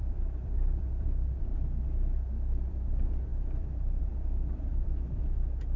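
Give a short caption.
A motor vehicle's engine and road rumble heard from inside the cab while driving.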